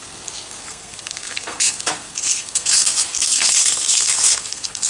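Baking paper crinkling and rustling under hand-folded puff pastry, a run of short crisp crackles starting about halfway through.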